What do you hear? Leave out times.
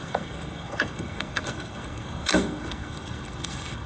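Plastic clips, connectors and trim around a car's radiator and fan shroud being handled and pressed into place: a series of sharp clicks and knocks with handling rumble.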